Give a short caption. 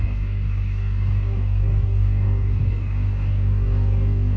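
Narrowboat's diesel engine running steadily under way, a constant low hum with a steady pitch.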